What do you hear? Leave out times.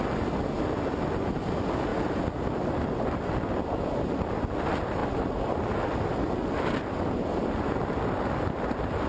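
Steady rush of wind over the microphone of a GoPro HD Hero riding on an FPV Raptor model plane in flight, mixed with the plane's motor and propeller running.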